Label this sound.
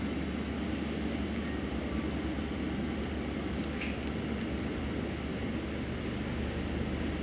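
door warning beeper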